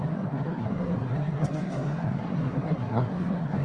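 Steady road and engine noise inside the cabin of a moving automatic car: an even, low drone.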